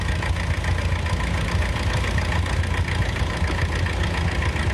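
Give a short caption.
International Harvester tractor engine running steadily under load as it pulls the weight-transfer sled, a low, even engine note.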